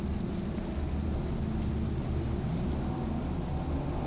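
Bass boat outboard motor idling, a steady low rumble, with wind and water noise over it.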